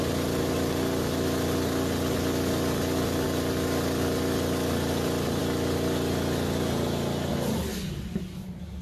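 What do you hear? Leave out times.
Twin-turbocharged 347 stroker V8 of a 1967 Mustang held at a steady engine speed under load on a hub dyno during steady-state tuning.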